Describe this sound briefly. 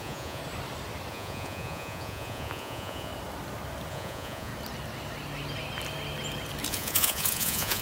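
Outdoor ambience: a low steady rumble with a few faint bird calls.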